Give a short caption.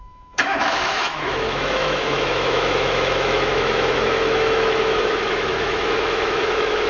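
Renault D4F four-cylinder petrol engine turned over with the ignition key on its first start after a new timing belt, tensioner and water pump.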